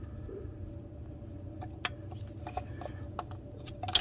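Small clicks and taps of hands and tools working at the clutch slave cylinder's line fitting, ending in a louder, brief rattling scrape near the end.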